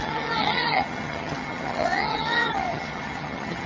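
A young child's voice: two short high-pitched whining calls, each rising then falling in pitch, the first about half a second in and a longer one about two seconds in.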